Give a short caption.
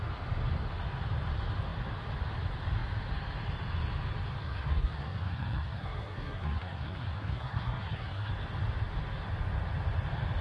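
A John Deere S680 combine and a John Deere 8R tractor with a tracked grain cart run steadily side by side as the combine unloads corn into the cart. Their noise holds level throughout, over a flickering low rumble from wind on the microphone.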